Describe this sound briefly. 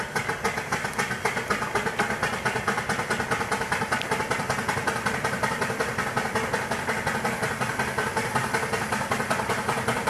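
A 4-inch-scale live-steam Fowler traction engine running along a road, its exhaust chuffing in a fast, even beat.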